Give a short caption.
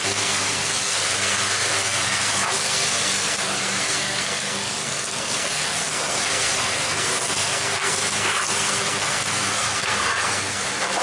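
Beaten eggs frying on a hot Blackstone griddle top, a steady sizzle, with a few short scrapes and taps of a wooden spatula stirring them.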